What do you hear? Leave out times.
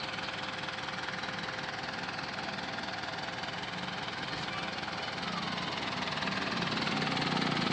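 An engine idling steadily.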